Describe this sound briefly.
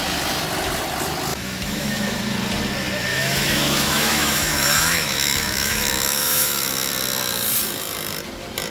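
Motor vehicle engines running as they push through deep mud: first a motorcycle and a tractor.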